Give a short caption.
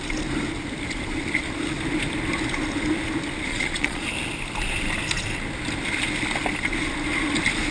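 Water splashing and lapping against a sea kayak's hull as it is paddled through light chop, with paddle strokes dipping in.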